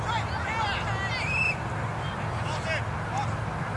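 Spectators and young rugby players shouting and calling out at once, with several voices overlapping and some high-pitched cries among them.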